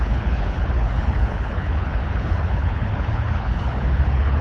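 Steady low rumble of outdoor urban background noise, with no distinct event.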